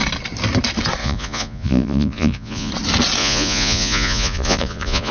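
Masking tape being peeled off plastic interior trim: a sustained papery rasp about two and a half seconds in, among light handling clicks and taps on the trim.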